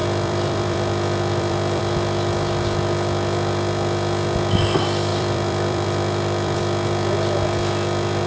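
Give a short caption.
Steady electrical hum made of several held tones.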